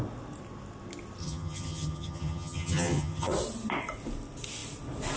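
A wooden spoon tossing a chopped salad in a glass bowl: a knock and two sharp clinks against the glass about three seconds in, then softer stirring and rustling of the leaves.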